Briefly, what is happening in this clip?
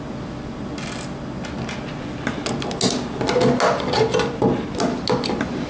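Plastic Lego bricks clicking and knocking as pieces are handled and pressed onto a model.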